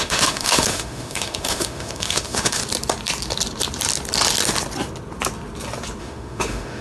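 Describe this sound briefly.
Foil wrapper of a Pokémon card booster pack torn open and crinkled by hand.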